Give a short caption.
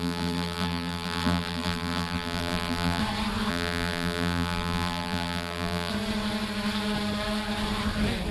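DJI F450 Flamewheel quadcopter's motors and propellers humming steadily, heard from its onboard camera.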